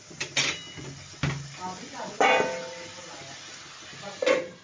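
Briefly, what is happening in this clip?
Metal spoon scraping eggs out of a steel bowl into a pan of simmering curry, which sizzles.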